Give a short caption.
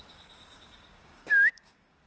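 Small birds chirping and trilling over a faint, steady outdoor hiss.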